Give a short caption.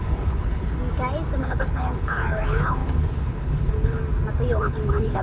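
Steady low rumble of road and engine noise inside the cabin of a moving car.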